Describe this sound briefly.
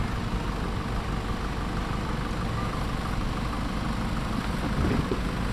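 An off-road 4x4's engine running steadily at low revs.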